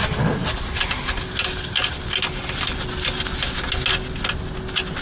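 Light, sharp clicks, about two or three a second, as the 17 mm oil drain plug is worked loose from the oil pan.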